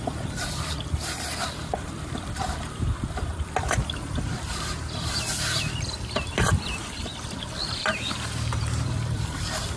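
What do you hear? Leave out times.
Hands squishing and kneading wet bait mix in a steel bowl, with a few sharp clicks against the metal bowl, over a faint steady low rumble.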